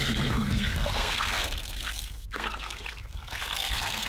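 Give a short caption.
Water pouring and trickling as a cauldron is filled.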